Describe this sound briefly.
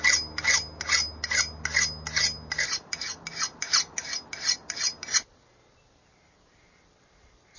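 A hand file sharpening the steel edge of a 1943 Estwing hatchet.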